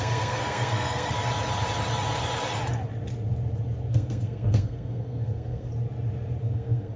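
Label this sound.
hair dryer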